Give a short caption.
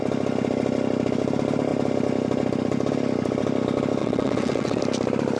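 Solo 605 two-stroke chainsaw engine running.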